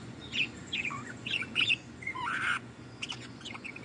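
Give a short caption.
Female budgerigar chattering.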